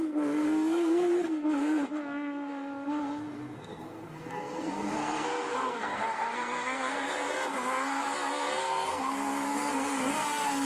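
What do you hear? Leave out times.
Rally cars, among them a Porsche 911 and a Renault Clio, driven flat out through tight bends one after another: engines revving hard, the pitch climbing and dropping with throttle and gear changes, with a short lull between cars.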